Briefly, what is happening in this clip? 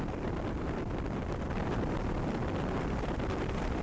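Caterham R300's four-cylinder Ford Duratec engine running hard on track, heard from the open cockpit under heavy wind buffeting on the microphone.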